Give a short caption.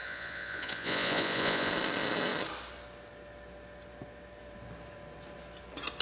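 Blue Demon BLUEARC 140MSI MIG inverter welder on thin sheet steel.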